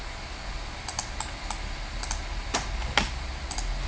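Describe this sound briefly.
Scattered clicks of a computer mouse and keyboard, about a dozen at irregular intervals.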